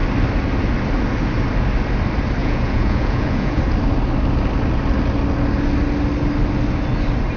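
Steady road and engine noise of a car driving at highway speed, heard inside its cabin. A faint steady hum rises out of it in the second half.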